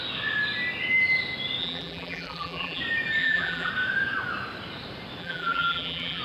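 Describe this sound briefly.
Dawn chorus of many birds whistling and chirping at once in short overlapping notes, many of them sliding up or down in pitch, with no pause.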